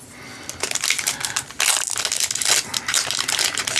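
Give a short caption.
Foil wrapper of an Upper Deck hockey card pack crinkling and tearing as it is ripped open by hand.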